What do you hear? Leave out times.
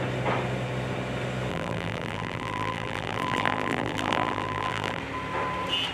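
Case excavator's diesel engine running steadily while the machine breaks up the house's timber, with repeated cracks and crashes of splintering wood.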